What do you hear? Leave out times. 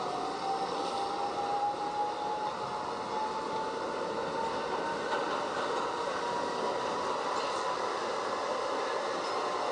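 An R68 subway car running, heard from inside the car.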